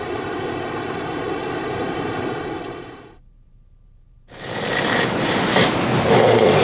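Steady hiss with a faint buzzing hum that fades out about three seconds in. After about a second of near silence, a rushing noise like wind swells up and keeps going.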